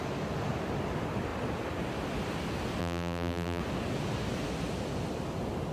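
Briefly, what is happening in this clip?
Ocean surf breaking and washing up a sandy beach: a steady, unbroken rush of wave noise.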